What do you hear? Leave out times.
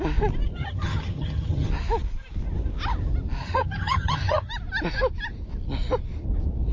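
People laughing and crying out in high, wavering voices over a steady rumble of wind on the microphone.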